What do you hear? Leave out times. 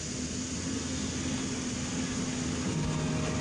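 Plastic kayak hull dragged over dirt and grass in a few heavy scraping pulls.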